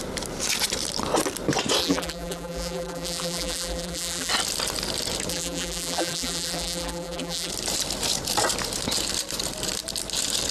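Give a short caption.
Raw red devil prawns being peeled by hand close to a microphone: the shells and legs crackle and click and the soft flesh squishes, in a steady run of small crunches with a few stronger ones.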